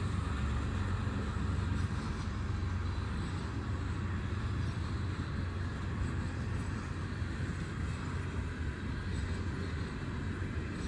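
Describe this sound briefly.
BNSF diesel freight train approaching and passing.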